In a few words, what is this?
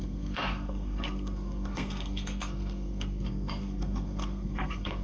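spoon and bowl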